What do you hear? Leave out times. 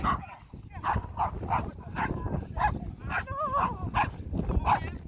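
A five-and-a-half-month-old puppy barking and yipping in quick, repeated short bursts, excited while being worked with a bite rag in bite training.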